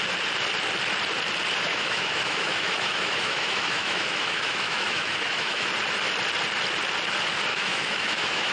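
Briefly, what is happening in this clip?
Creek water pouring from a culvert outlet over a rock ledge into a pool, a steady rush.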